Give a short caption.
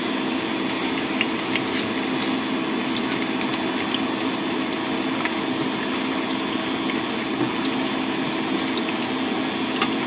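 Sweet potato sticks deep-frying in hot oil in a stainless steel pot: a steady sizzling and bubbling, with scattered light clicks of a plastic spatula against the pot as they are stirred, over a steady hum.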